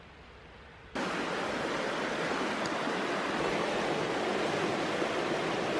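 Shallow rocky river rushing and splashing over stones, a steady loud rush of water that cuts in abruptly about half a second in, after faint outdoor background.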